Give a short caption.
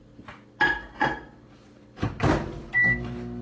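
A few knocks and clunks.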